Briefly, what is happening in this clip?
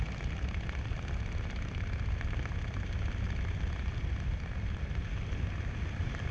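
Steady wind buffeting the microphone of a skydiver's camera during a parachute descent: a constant low rumble with a hiss over it.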